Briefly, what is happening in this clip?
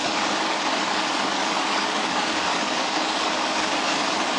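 Peterbilt 320 garbage truck's diesel engine running steadily while the Leach 2R2 rear-loader body's hydraulics hold a 4-yard dumpster tipped over the hopper.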